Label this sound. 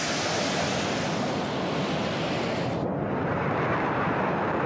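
radio static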